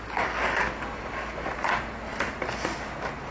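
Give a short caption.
Cardboard box being opened and its inner case slid out by hand: a few short scrapes and rustles of cardboard.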